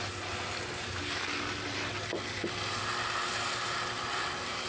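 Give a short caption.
Garden hose spray nozzle jetting water against the underside of a lawn mower deck, a steady hiss with a few sharp clicks.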